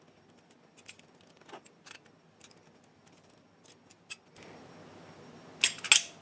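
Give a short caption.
Small metal parts clicking and clinking as a brass pressure relief valve and fittings are handled at a workbench.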